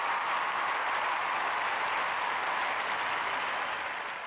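Applause, a steady dense clapping that fades out near the end.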